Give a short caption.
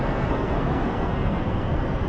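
Jump-plane cabin noise: a steady, heavy engine and propeller drone.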